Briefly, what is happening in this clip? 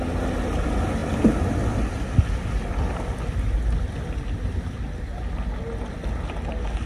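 Evinrude outboard motor running at low throttle, its propeller churning the water at the stern of a boat still sitting on its trailer in the shallows. Wind buffets the microphone throughout.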